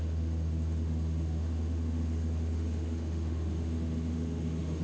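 De Havilland Canada Dash 8 turboprop engines and propellers droning steadily with a strong low hum, heard from inside the cabin as the aircraft rolls along the runway.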